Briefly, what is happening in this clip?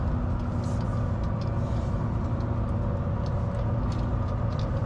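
Volvo VNL semi truck's diesel engine heard from inside the cab, running steadily at low road speed with a constant drone.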